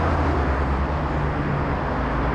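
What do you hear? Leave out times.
Road vehicle noise: an engine running steadily, its low hum shifting in pitch, under a constant rush of road and tyre noise.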